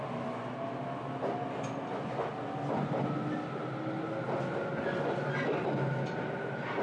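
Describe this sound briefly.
Onboard running sound of a JR Kyushu 817 series electric train, in motor car KuMoHa 817-518.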